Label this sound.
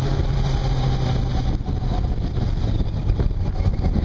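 motorcycle engine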